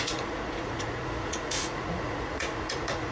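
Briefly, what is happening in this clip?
A few small clicks and taps of a screwdriver and screw against the plastic bottom case of a laptop while a keyboard screw is worked out.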